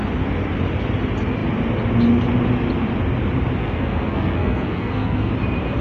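Steady room noise of a large hall: an even rumble and hiss with a low hum, and a brief slightly louder low sound a little over one and a half seconds in.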